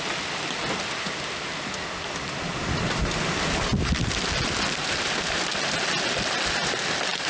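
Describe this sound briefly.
Heavy wind-driven thunderstorm rain.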